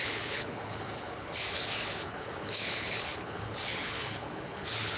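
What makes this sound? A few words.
aerosol spray can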